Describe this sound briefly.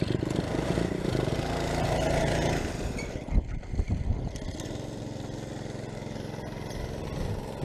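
Small single-cylinder engine of an SSR 110cc pit bike running close up.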